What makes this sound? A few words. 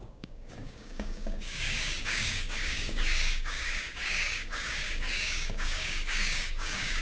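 cardboard boxes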